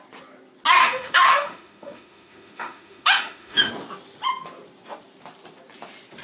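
A puppy barking: two loud, sharp barks about half a second in, then three smaller, higher barks a couple of seconds later.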